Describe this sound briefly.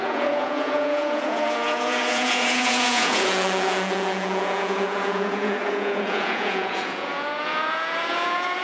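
Engines of GT race cars passing at speed, one car after another. Each engine note climbs in pitch as the car accelerates and drops back at the gearshifts.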